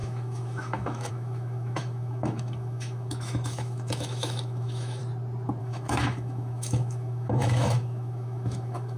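Small clicks, taps and rustles of objects being handled on a desk, with two louder clatters a little past the middle, over a steady low electrical hum.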